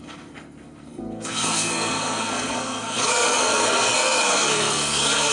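Electric balloon inflator switched on about a second in, its motor blowing air into a black latex balloon held on the nozzle. It gets louder about three seconds in.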